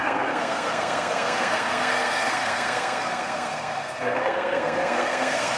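Tatra 813 trial truck's engine revving hard under load, the revs rising sharply just after the start and again about four seconds in.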